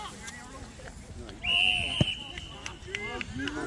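A referee's whistle blown once, a steady shrill tone lasting about a second, over shouting from players and spectators. A single sharp knock lands in the middle of the whistle.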